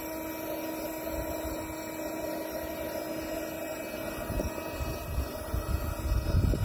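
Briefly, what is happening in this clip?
Electric air pump running with a steady motor hum while it inflates an inflatable kayak.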